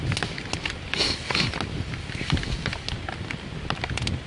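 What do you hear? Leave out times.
Small campfire of split wood crackling, with irregular sharp pops and snaps as the damp outer wood dries in the flames.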